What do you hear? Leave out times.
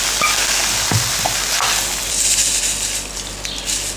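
Hot stir-fried noodles being pushed with wooden chopsticks from a frying pan into a plastic lunch container: a faint sizzle with light taps and scrapes.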